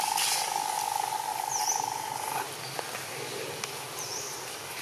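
Outdoor ambience: a steady buzzing insect trill that stops about two and a half seconds in, two short high chirps from a bird, and a few faint clicks.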